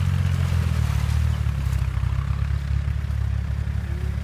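Off-road vehicle's engine running steadily at an even, low pitch, with a little clatter over it.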